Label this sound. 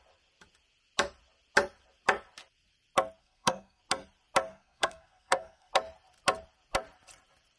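wood striking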